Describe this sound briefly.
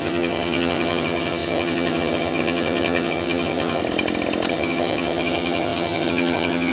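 Poulan Pro two-stroke chainsaw running.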